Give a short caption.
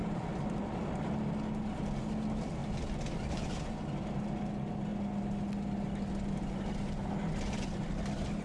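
Diesel engine and running noise of an Ikarus EAG E94 bus on Scania running gear, heard inside the passenger cabin while under way.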